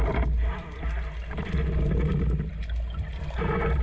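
Loud, low underwater rumble picked up by a camera on a speargun, swelling and easing every second or so as the spearfisher moves through the water and hauls on the shooting line.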